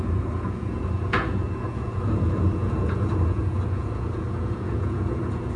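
A steady low rumble, with one short sharp crack about one and a half seconds in: a spinal joint popping as it is adjusted.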